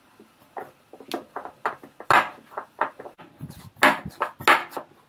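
Hand kneading a stiff yeast dough in a ceramic bowl: irregular soft pats and presses, with a few louder knocks against the bowl, the first about two seconds in.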